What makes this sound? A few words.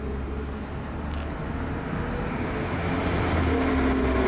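diesel train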